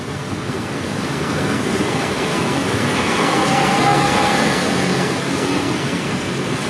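A road vehicle passing by: a steady rushing noise that swells to its loudest about four seconds in and then fades.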